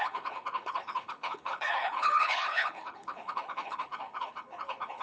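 Chickens clucking, many short calls one after another, with a louder call a little over two seconds in.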